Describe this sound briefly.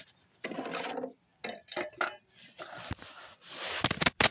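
Handling noise from a phone held against clothing: fabric rubbing and scraping over the microphone.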